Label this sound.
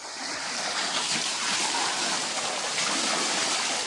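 water splashing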